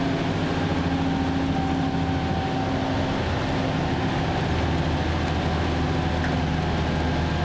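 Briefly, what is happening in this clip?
Inside a moving city bus: steady engine and road rumble, with whining drivetrain tones that rise and fall in pitch as it runs.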